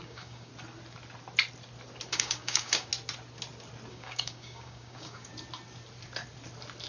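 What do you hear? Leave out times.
Mouth sounds of a person eating roast chicken with his hands: chewing, lip smacks and short clicks, scattered and soft.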